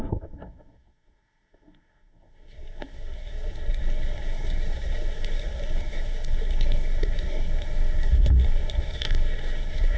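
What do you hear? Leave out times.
Speargun fired underwater.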